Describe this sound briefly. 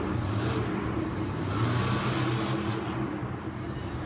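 Monster truck's supercharged V8 engine revving hard over and over.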